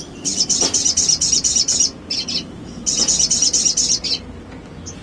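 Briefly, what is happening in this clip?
Male olive-backed sunbird calling.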